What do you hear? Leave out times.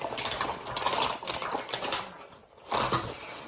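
Rustling and light clattering of small objects being handled, many short clicks and knocks.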